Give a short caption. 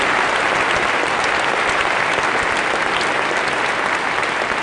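A large audience applauding.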